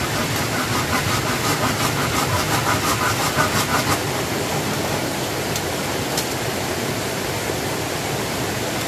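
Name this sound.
ambient noise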